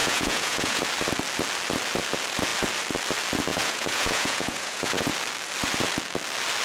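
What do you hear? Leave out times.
Pyroland Schepper crackling firework battery.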